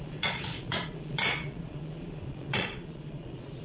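A metal utensil clinking against a plate four times, in quick succession and then once more a little later, as filling is scooped into a bread roll.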